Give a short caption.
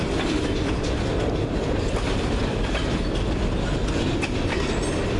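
Freight cars rolling past close by. Steel wheels click over the rails under a steady, continuous rumble, as boxcars give way to empty centerbeam flatcars.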